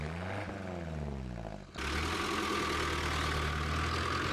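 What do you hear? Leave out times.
Engine revving several times, its pitch climbing and falling in long sweeps.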